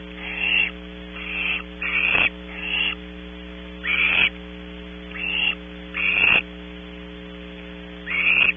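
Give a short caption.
Barn owl owlet giving repeated raspy hissing calls, the begging "snore" of a nestling.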